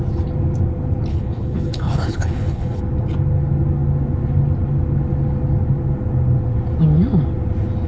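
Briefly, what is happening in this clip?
Someone eating soft frozen custard with a plastic spoon.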